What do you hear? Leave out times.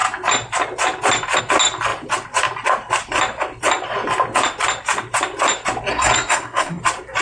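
Kitchen knife chopping garlic on a plastic cutting board.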